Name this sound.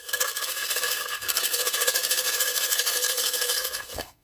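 paper slips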